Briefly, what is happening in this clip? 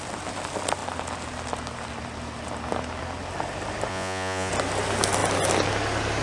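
A 2022 Toyota Tundra's engine hums low and steady while the tires crunch and crackle irregularly over the dirt trail as it creeps along off-road.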